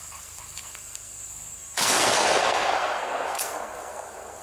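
A single shotgun shot about one and a half seconds in, its report rolling away slowly over about three seconds. A short sharp click follows about a second and a half later.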